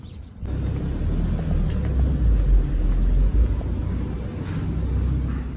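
A steady low rumble with a hiss over it starts suddenly about half a second in and eases off near the end.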